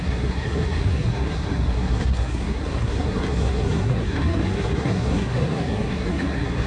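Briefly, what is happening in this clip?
Lake State Railway freight train cars rolling past a grade crossing: a steady low rumble with the clatter of wheels on the rails.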